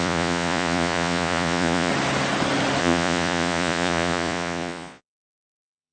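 Creek water rushing steadily over rocks, fading out and dropping to silence about five seconds in.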